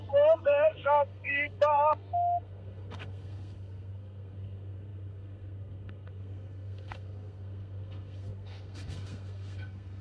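A voice singing a few short, wavering phrases that stop about two seconds in, then a steady low hum with a few faint clicks.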